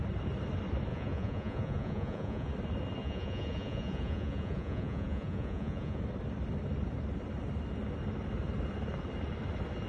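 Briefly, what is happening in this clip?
Rescue helicopter hovering: a steady drone of rotor and engine that holds at one level throughout.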